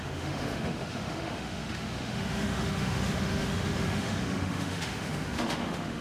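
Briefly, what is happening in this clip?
A heavy machine's engine running steadily.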